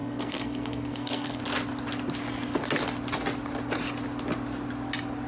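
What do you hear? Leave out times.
Irregular light taps and clicks of fingers typing on a device.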